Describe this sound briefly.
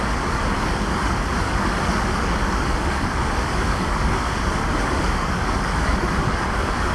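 Wind noise buffeting the action-camera microphone over a steady rush of river water.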